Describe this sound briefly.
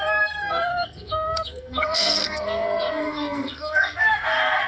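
Chickens clucking with short repeated calls.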